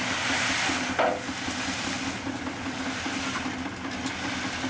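Steyr 50 tractor's diesel engine running steadily while driving a PTO concrete mixer, its drum turning with gravel and cement churning inside as a steady hiss. A single sharp clank sounds about a second in.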